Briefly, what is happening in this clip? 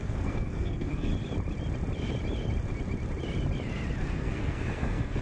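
Wind buffeting the microphone and road and engine noise from a moving vehicle, a loud steady rush.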